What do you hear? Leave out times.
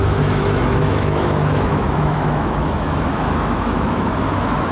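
Yamaha XV1900CU Raider's air-cooled V-twin engine idling steadily, with a deep low rumble.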